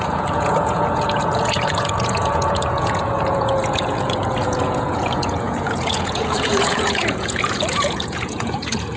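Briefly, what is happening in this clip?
Lake water lapping and trickling in small irregular splashes and clicks.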